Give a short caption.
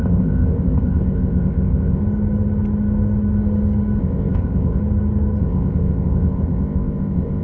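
Steady cabin drone of a Boeing 737-8 MAX taxiing, its CFM LEAP-1B engines at idle giving a constant low hum over the rumble of the aircraft rolling along the taxiway.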